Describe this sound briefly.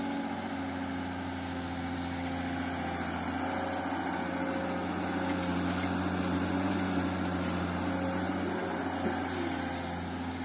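Tata Hitachi excavator's diesel engine running steadily while the bucket digs into the soil.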